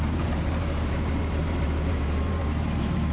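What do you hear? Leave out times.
UTB 445 tractor's diesel engine running steadily, heard from inside its cab.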